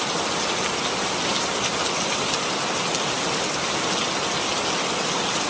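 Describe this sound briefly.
Steady, even hiss with a fine patter like rain, unchanged throughout.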